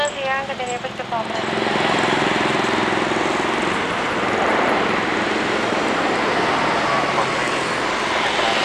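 Jet airliner engines running: a steady broad rush of engine noise comes in about a second in and holds to the end, after a brief voice at the start.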